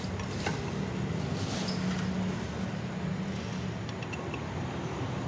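Steady low machine hum, with a few faint metallic clicks as a lug nut is spun by hand onto a wheel stud, a small cluster of them a little past halfway.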